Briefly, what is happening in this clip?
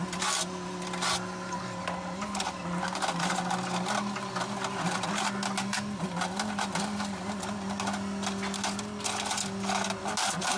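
Clicks, knocks and rattles of hands working inside a steel PC case, pulling plastic power connectors and working the CPU heatsink loose, over a steady hum.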